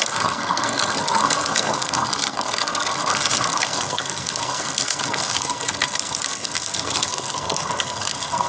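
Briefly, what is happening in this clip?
Plastic wheels of a Big Wheel toy tricycle rolling and crunching over gravel, with scattered clicks of stones against the wheels.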